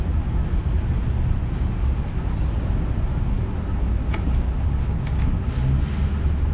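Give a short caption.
Steady low rumble of wind buffeting the microphone of a camera on a moving bicycle.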